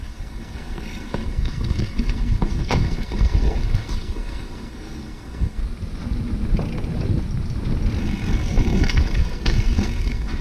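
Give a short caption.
Mountain bike descending a dirt singletrack: tyres rumbling over the ground under heavy wind buffeting on the microphone.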